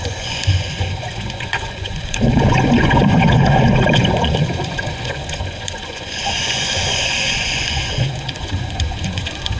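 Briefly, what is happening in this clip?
Scuba diver breathing through a regulator underwater.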